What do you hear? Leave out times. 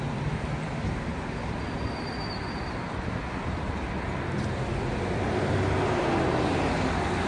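City street traffic at an intersection: car and minibus engines running and vehicles passing close by, a steady wash of road noise with a low engine hum.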